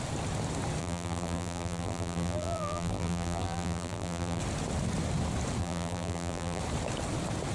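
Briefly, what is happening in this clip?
Steady rain falling on water and wet grass.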